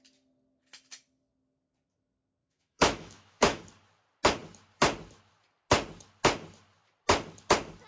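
Stoeger STR-9C compact 9mm pistol fired ten times with steel-case ammunition, the shots mostly in quick pairs about half a second apart, each with a short ringing tail. A few light clicks come before the first shot.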